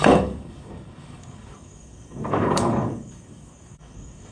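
A blowtorch being lit: a loud sharp clack just after the start, then about two and a half seconds later a short whoosh with a click at its peak.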